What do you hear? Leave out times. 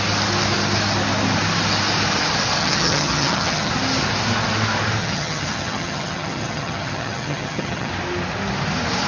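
Engine of a box truck stuck in a snowbank, running with its speed rising and falling, over steady city traffic noise.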